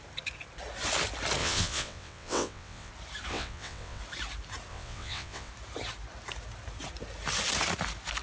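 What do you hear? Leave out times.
Auger bit boring by hand into a frozen hardwood log, making irregular rasping, scraping strokes as it cuts; the frozen wood makes it hard going.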